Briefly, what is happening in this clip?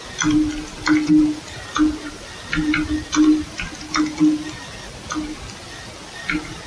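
Computer keyboard being typed on: faint, irregular key clicks in quick runs with brief pauses.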